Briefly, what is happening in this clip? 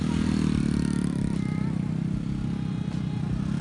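Small motor scooter engine running steadily during stunt riding, its note holding fairly even throughout.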